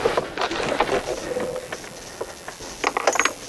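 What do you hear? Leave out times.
Honda SH150i scooter's single-cylinder four-stroke engine idling steadily, just after starting.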